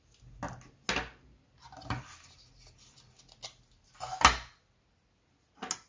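A series of separate plastic clicks and knocks from an 80 mm plastic cooling fan being handled, its screw fittings worked into its corners and the fan set down on a desk; the sharpest knock comes about four seconds in.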